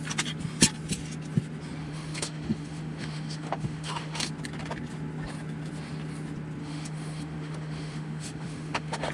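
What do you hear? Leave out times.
Hands unpacking and setting out a set of four RC tire scale pads: scattered clicks and taps with bursts of rustling plastic wrap and cardboard, over a steady faint hum.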